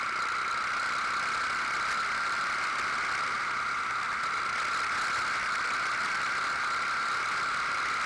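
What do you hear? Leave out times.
Quad bike running steadily at speed along a dirt track, heard loud and harsh on the machine's own onboard camera, with a steady high-pitched whine.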